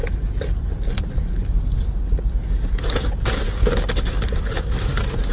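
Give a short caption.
Handling of a cardboard fried-chicken box and its paper: small clicks and crackles as hands dig through the box.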